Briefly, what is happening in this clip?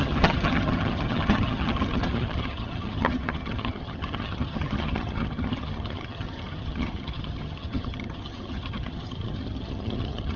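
Electric mountain bike riding over a dirt trail: a steady rush of tyre and trail noise with scattered rattles and clicks.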